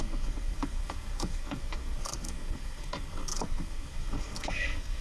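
Irregular small clicks and taps of parts being handled and fitted at a Mazda6's gear-shifter base, over a steady low rumble.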